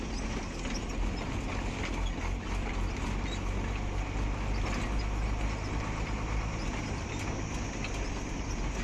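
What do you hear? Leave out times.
1996 Ashok Leyland 1611 Comet Super truck's diesel engine running steadily while the truck is driven along, heard from inside the cab, with road and cab noise over it.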